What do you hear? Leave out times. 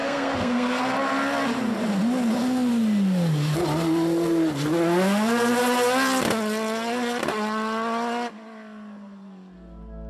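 Osella PA9/90 sports-prototype race car engine at high revs, its pitch climbing and dropping again and again as the driver accelerates and brakes through the slalom chicanes, with tyres squealing.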